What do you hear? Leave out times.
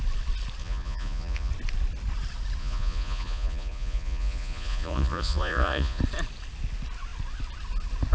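Steady low rumble of wind on the microphone and water washing along a kayak's hull as a hooked stingray tows it along.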